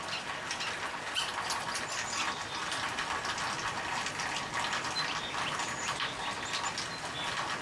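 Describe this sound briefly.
Steady outdoor hiss with scattered sharp clicks and a few faint, high bird-like chirps.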